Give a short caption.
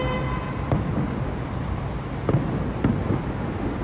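Fireworks display.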